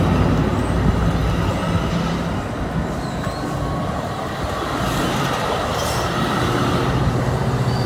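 New Jersey Transit MultiLevel bilevel commuter coaches rolling past: a steady rumble of steel wheels on the rails, with a low hum that grows stronger in the second half.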